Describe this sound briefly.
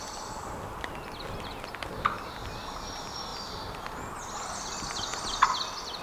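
Wild turkey calling: runs of short, sharp clucking and yelping notes.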